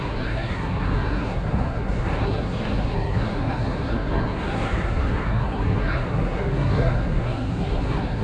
Food Street area, Aircraft flying through, Binaural recordings, Sony PCM D50 + Soundman OKM II